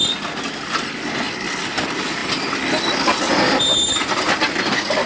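Small homemade 18-inch gauge open trolley car rolling past on its track, its wheels clattering with many small clicks over the rails.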